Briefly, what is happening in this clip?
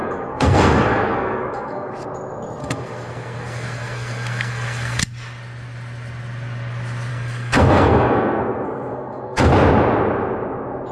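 Glock 21 Gen 4 .45 ACP pistol fired in slow, deliberate single shots, each shot ringing with a long echo in the enclosed indoor range.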